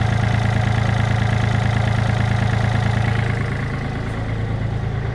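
Yanmar mini-excavator's diesel engine idling steadily, sounding pretty decent after a badly needed oil change. It gets a little quieter from about three and a half seconds in.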